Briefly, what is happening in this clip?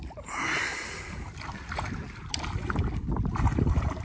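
Wind buffeting the microphone with a low rumble.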